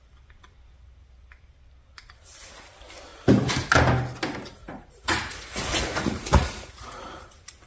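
A tire plug insertion tool is forced into a puncture in the tire tread to seat a sticky string plug, giving a cluster of heavy thunks and scraping about halfway through.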